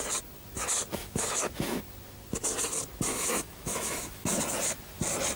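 Writing by hand on a board: a series of short scratchy strokes, each starting with a light tap as the tip meets the surface, with brief pauses between letters.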